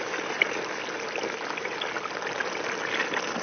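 Tomato-and-pepper sauce sizzling and bubbling in a pot while it is stirred: a steady hiss with scattered small crackles.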